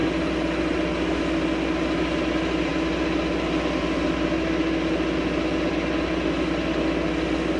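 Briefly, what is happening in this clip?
Backhoe's diesel engine running steadily at a constant speed, with no knocks or clanks.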